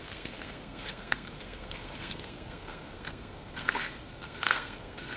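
Flip sequins on a reversible sequin cheer bow brushed by fingers: faint scattered clicks and short rustles, loudest about three and a half and four and a half seconds in.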